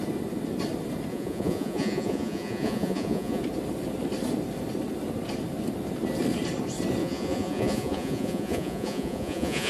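Car cabin noise while driving through town: a steady low rumble of the engine and tyres on the road, with a few light knocks or rattles scattered through it.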